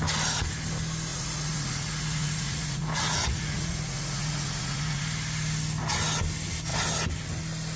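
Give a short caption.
Hot-water carpet extractor running steadily with a low hum while its stair wand is worked over carpeted stair treads.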